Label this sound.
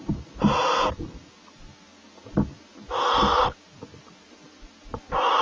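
barn owl chick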